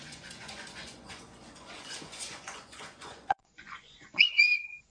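A small dog whimpering softly, with a run of quick breathy sounds. After a sharp click about three and a half seconds in, a short high-pitched tone sounds near the end.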